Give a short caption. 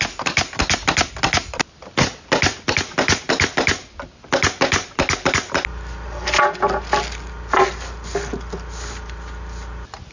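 Pneumatic nail gun firing nails through plywood gusset plates into a wooden truss joint.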